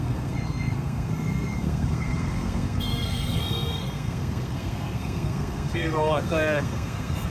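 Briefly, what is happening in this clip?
Dense scooter and motorbike traffic crossing a city intersection: a steady low drone of many small engines.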